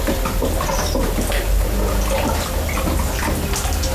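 Liquid glaze being stirred in a plastic bucket with a wooden stick: soft sloshing with irregular light taps and scrapes of the stick against the bucket.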